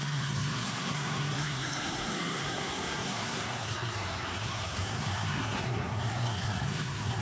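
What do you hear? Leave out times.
Engines of full-size demolition derby cars revving hard. Their pitch rises and falls again and again over a steady, loud din.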